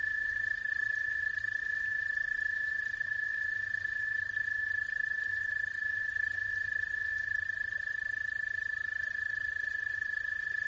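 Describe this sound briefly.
Frogs trilling: one continuous high trill from several overlapping callers.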